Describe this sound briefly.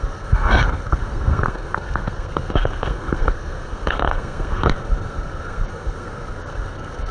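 Steady rush of a fast-flowing stream.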